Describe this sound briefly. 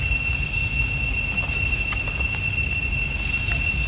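Forest ambience: a steady, unbroken high-pitched insect drone over a low rumble, with a few faint ticks.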